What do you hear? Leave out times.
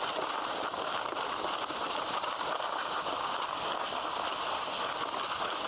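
Stiga snow racer's plastic skis hissing and scraping over packed snow during a fast downhill run: a steady, crackly rush of noise.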